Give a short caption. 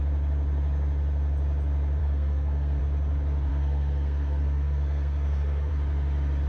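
1989 Mack R600 dump truck's diesel engine running steadily as the truck drives, heard from inside the cab.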